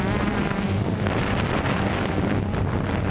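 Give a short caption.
DJI Phantom 2 quadcopter's four electric motors and propellers buzzing in flight, heard close up from on board with wind noise.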